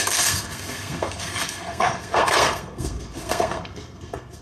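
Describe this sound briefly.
Bicycle parts and packaging being handled.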